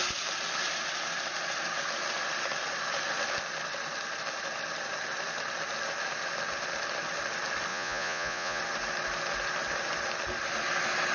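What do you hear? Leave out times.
Vitamix blender grinding whole coffee beans.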